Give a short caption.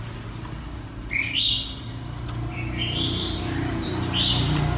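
Oriental magpie-robin calling.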